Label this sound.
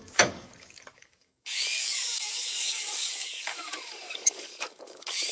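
angle grinder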